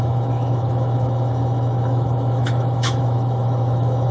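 Steady low hum of a small electric motor with a fainter higher tone above it, with two short clicks about two and a half and three seconds in.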